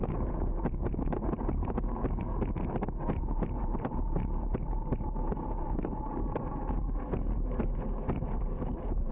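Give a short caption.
Wind rushing over the microphone of a camera riding along on a bicycle, a loud steady rumble, with frequent small knocks and rattles running through it.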